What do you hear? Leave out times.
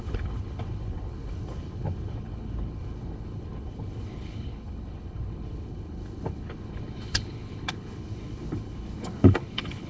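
Inside the cab of a 2002 Toyota Tacoma.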